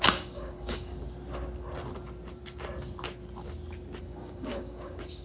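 Crunching bites and chewing of raw bitter melon (ampalaya) close to the microphone: one sharp, loud crunch about a third of a second in as a piece is bitten off, then irregular crisp crunches of chewing.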